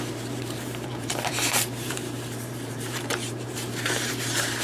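Paper rustling and sliding as patterned paper tags and cards are handled and drawn out of a pocket in a handmade junk journal. Short rustles come about one and a half seconds in, again around three seconds and near the end, over a steady low hum.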